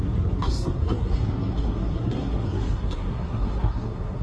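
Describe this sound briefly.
Steady low rumble of passing traffic, with a few faint clicks.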